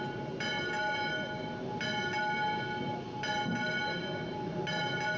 Noon bell of the Church of El Salvador, Nerja, Spain